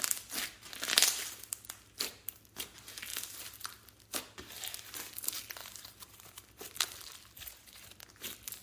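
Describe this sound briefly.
Pink glossy slime mixed with floam beads being stretched, folded and pressed by hand, giving sticky crackling and sharp pops.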